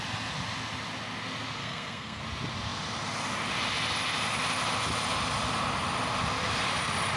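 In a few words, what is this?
tractor engine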